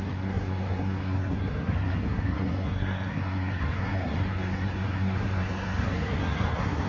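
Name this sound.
ambient noise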